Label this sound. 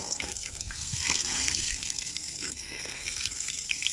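garden hose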